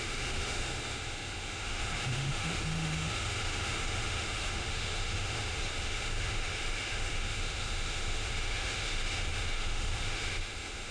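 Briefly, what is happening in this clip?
Motorcycle engine running under way, with wind rushing over the microphone.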